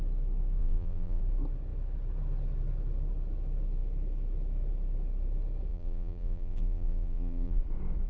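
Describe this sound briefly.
Car moving along a town street, heard from inside the cabin: a steady low engine and road rumble.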